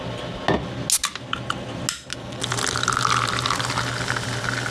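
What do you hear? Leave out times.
Instant ramen being handled and prepared: scattered clicks and knocks, crinkling, and stretches of rushing liquid, over a steady low machine hum.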